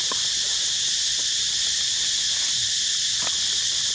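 Insects droning steadily at a high pitch, with a few faint clicks and a brief short call near the end.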